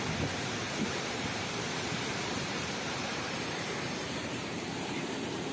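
Steady rush of a waterfall: water pouring down several cascades onto rocks.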